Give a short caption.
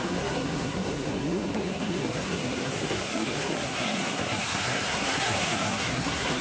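Sea surf washing and breaking on a sandy shore, a steady rushing noise, with wind buffeting the microphone.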